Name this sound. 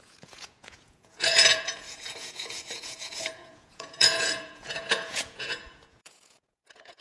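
welding arc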